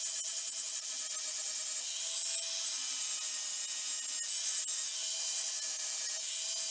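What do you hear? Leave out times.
Angle grinder grinding down a damaged cast-iron leg-bracket tab and old bad welds on a wood-stove base.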